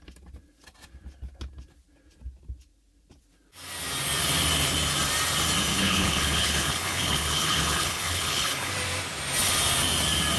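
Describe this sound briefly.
Thin wooden divider panels scraping, rubbing and lightly knocking as they are slid and pressed into place inside a small wooden box, with a few sharp clicks.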